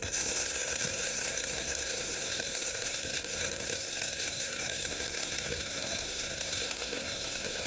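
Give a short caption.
MIG/MAG gas-shielded welding arc on steel U-channel, laying a fillet weld along an inside 90-degree corner.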